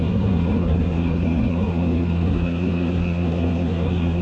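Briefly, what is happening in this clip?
Yak-3 fighter's piston engine and propeller heard from inside the cockpit in flight: a loud, steady drone with airflow noise.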